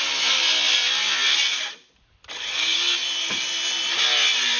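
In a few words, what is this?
power saw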